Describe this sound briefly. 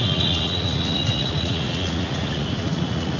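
Outdoor background: a steady low rumble with long stretches of high chirping over it.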